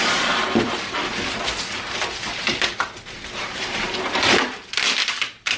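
Cardboard packing being pulled out of a shipping box: a stiff cardboard insert sliding and scraping against the box walls and rustling, with a few sharp knocks.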